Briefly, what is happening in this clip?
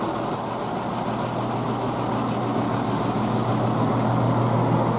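Chiltern Railways Class 168 diesel multiple unit standing at the platform with its underfloor diesel engines idling, a steady low hum.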